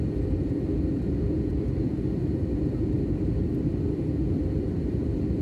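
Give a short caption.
Airliner cabin noise in flight: a loud, steady rumble of engines and rushing air, with a faint steady whine above it.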